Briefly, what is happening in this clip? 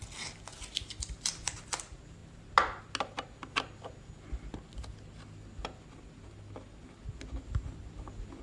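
A screwdriver working small screws out of a steel bracket.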